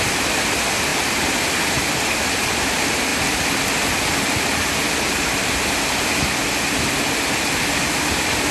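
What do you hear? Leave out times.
Rain-swollen stream rushing over rocks and a low stepped weir: a steady roar of white water, with the uneven low rumble of wind buffeting the microphone.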